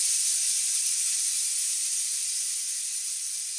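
A steady, high-pitched hiss that slowly fades.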